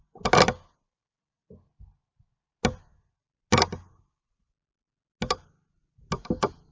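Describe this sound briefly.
Camera and tripod handling noise: a few scattered knocks and thumps with quiet gaps between.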